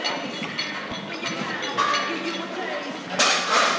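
Indistinct voices with light metallic clinks, and a short, loud burst of noise about three and a half seconds in.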